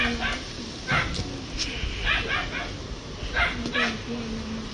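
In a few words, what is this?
dog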